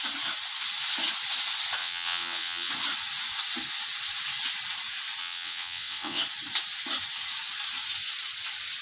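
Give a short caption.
Sliced onions and whole spices sizzling steadily in hot oil in a metal kadhai, with a spatula stirring and scraping the pan at irregular moments.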